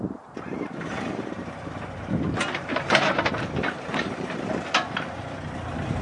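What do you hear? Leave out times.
Komatsu PC60-7E mini excavator's diesel engine running under load while the machine swings and works its boom, arm and bucket.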